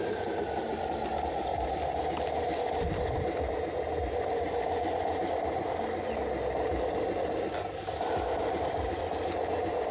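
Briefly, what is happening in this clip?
Simulated diesel truck engine sound from a radio-controlled model truck, running steadily at idle with a fast rattling knock.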